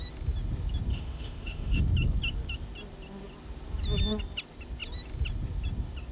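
Killdeer calling: a rapid series of short, high piping notes, about four a second, with a sharper call about three and a half seconds in, over a low rumbling background noise.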